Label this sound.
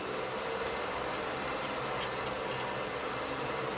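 car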